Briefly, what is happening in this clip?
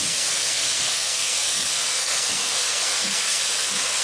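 Steam whistle of the British Railways Western Region 1500 class pannier tank No. 1501, sounded briefly. A long, loud hiss of steam follows, escaping at the front end where the cylinder drain cocks are open as the engine starts away.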